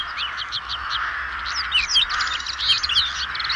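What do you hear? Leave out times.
Many small birds chirping in quick, short calls over a steady background hiss, opening with a brief burst of noise.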